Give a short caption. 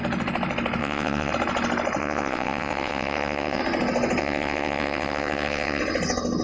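Small two-seat helicopter on the ground with its main rotor winding down.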